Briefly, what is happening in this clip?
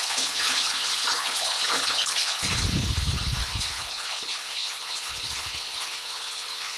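Royal Venton New Coronet low-level cistern flushing into an Armitage Shanks Magnia pan.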